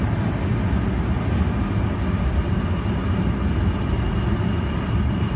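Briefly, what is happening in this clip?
Senboku Rapid Railway 7020 series electric train running along the line, heard from inside the cab.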